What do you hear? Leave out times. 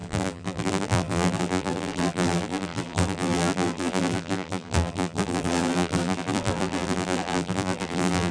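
Aerial fireworks at the finale of a closing display.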